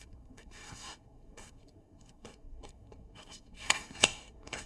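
Plastic bag and card packaging rustling and scraping as it is handled, in short scattered bursts, with two sharper, louder crackles about four seconds in.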